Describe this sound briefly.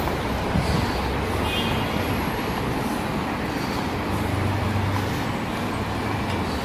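Steady city road traffic: a continuous rush of passing cars and other vehicles.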